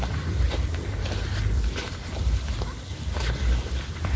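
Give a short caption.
Footsteps of a person walking on a dirt path while holding a phone, with an uneven low rumble of handling on the microphone.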